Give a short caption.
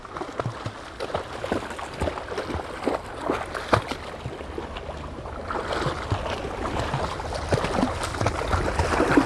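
Water sloshing and splashing as a person and two Labrador retrievers wade through a shallow, rocky creek.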